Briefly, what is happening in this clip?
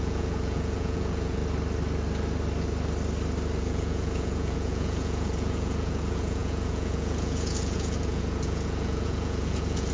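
Inside a Go-Ahead London Alexander Dennis Enviro200 single-deck bus, XFE-converted with a hydraulic cooling fan, standing still with its diesel engine idling.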